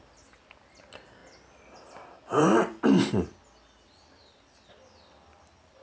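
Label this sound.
throat clearing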